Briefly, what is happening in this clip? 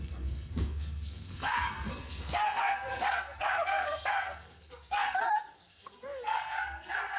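A dachshund whining and yipping in a long run of short, high calls that bend up and down.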